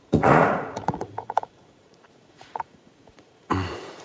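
A thunk as a silver bar in a plastic sleeve is set down on the wooden table, followed by several light clicks and taps from handling the metal pieces. Another short handling sound comes near the end.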